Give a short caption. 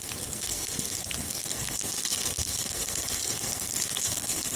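Deer organ meat sizzling steadily in a skillet over a wood fire.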